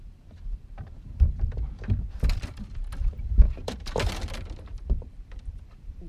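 Thumps and knocks on a bass boat's deck, with two short splashy rushes about two and a half and four seconds in, as a hooked bass is netted at the side of the boat.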